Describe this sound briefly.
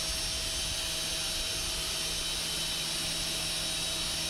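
Jet aircraft turbine running at a steady whine, several fixed tones over a continuous rush.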